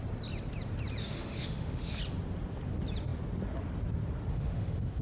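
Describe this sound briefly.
Steady low rumble of wind and road noise while riding a recumbent bicycle.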